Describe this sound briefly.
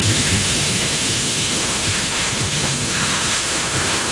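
Handheld shower sprayer running steadily onto wet hair and splashing into a barber's ceramic wash basin as the hair is rinsed.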